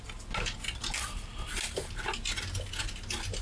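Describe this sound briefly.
Screwdriver working the metal mounting screws of a speaker driver's frame: scattered sharp metallic clicks and taps.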